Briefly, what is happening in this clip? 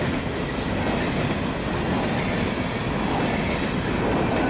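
Empty coal cars of a long freight train rolling steadily past close by, their steel wheels clattering on the rail.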